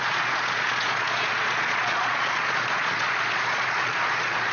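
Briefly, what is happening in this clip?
Audience applauding.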